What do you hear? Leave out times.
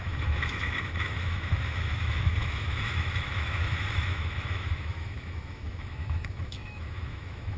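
Wind rushing over a GoPro Hero2's microphone in paraglider flight.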